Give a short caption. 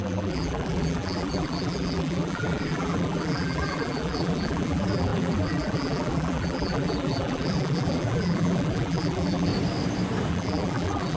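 Insects chirping in the grass: repeated clusters of high pulsed chirps over a steady high-pitched trill, with a low background rumble.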